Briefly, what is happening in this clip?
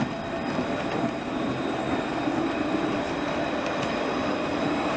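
Alstom Citadis low-floor electric tram running past close by: a steady rolling rumble of wheels on rail with a thin high-pitched whine held over it.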